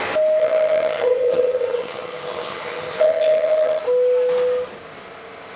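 R68 subway car's door-closing chime: a descending two-note bing-bong, sounded twice about three seconds apart, over the car's steady background noise. It warns that the doors are about to close.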